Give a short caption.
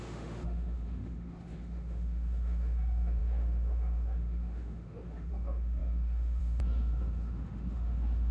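Hankyu commuter train.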